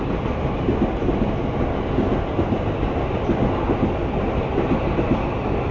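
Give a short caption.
E217 series train cars rolling past, hauled unpowered behind a locomotive, their wheels clicking rhythmically over rail joints.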